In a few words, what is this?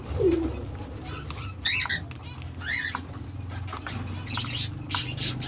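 cockatiel chick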